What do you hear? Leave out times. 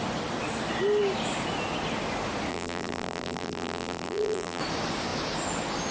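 An owl hooting.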